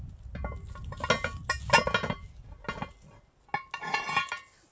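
Cast iron lid being set onto a cast iron pan with a metal lid lifter: metal clinking and clattering in a run of strikes about a second in, more clinks later, and a sharp clank near the end.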